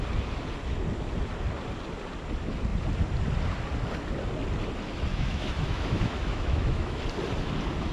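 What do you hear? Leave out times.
Wind buffeting the microphone over the wash of sea waves on the shore.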